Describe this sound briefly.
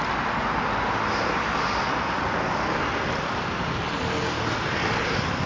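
Steady rushing noise of a passing vehicle, swelling up just as it begins and slowly fading away.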